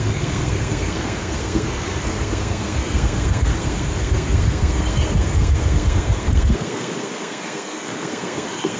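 Honeybee colony buzzing faintly inside a hive that is being treated with oxalic acid vapor. A low gusty rumble lies under it and stops about six and a half seconds in.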